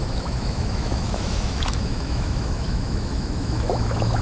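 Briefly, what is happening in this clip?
Steady high-pitched chirring of insects such as crickets or grasshoppers, holding an unchanging pitch throughout, over a faint low hum with a few scattered clicks.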